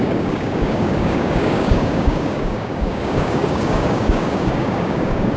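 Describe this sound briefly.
Wind rushing over the GoPro's microphone.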